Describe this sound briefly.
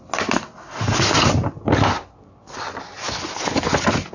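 Books and papers being handled: sheets and pages rustling in short noisy bursts, with scattered knocks and clicks as things are moved on the desk.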